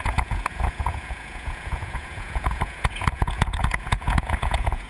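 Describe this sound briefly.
Go-kart engine running hard on track, heard from on board, with heavy wind buffeting on the microphone throughout.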